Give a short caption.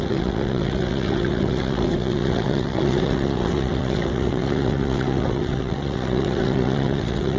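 Small motorboat's engine running steadily at cruising speed, a constant even drone.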